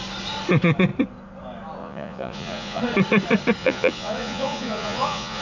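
Indistinct voices in short bursts over a steady low hum, which stops suddenly at the end.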